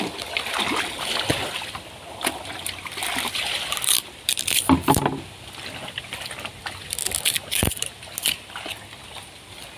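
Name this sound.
hand washing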